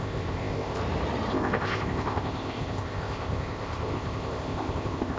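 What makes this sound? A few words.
train horn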